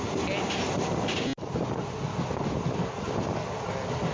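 Passenger train running at speed, heard from inside the coach by an open barred window: a steady rumble of wheels on the rails with scattered knocks. The sound breaks off for an instant about one and a half seconds in, then carries on.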